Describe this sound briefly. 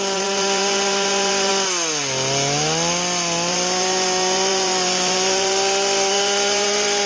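Stihl carving chainsaw held at full throttle while the nose of the bar dabs at the wood to texture a morel mushroom cap.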